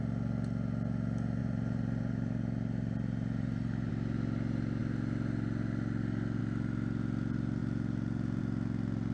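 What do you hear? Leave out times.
Engine of a homemade 6x4 off-road lawn tractor running under load as it drives through mud and up a bank.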